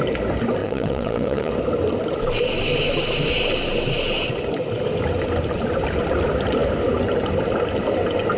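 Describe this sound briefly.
Muffled underwater rumble picked up through a GoPro housing, with a scuba diver breathing through a regulator.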